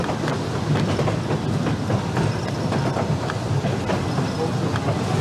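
Vintage electric streetcar rolling along its track, heard from its open front platform: a steady rumble of wheels on rail with scattered sharp clicks.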